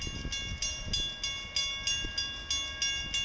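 Railroad grade-crossing warning bell ringing rapidly and evenly, about three to four strikes a second, over a low outdoor rumble, as an Amtrak train approaches the station.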